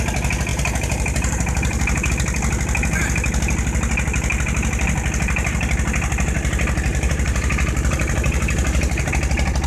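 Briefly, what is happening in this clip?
Engine of a small wooden boat running steadily as the boat travels under way.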